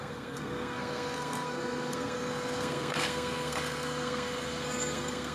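Cable logging machinery running steadily with an even mechanical hum and whine, growing slowly louder; a sharp click about two and a half seconds in.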